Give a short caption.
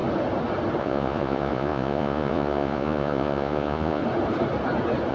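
Double-decker bus standing at a stop with its diesel engine idling, a steady rumble heard from the upper deck.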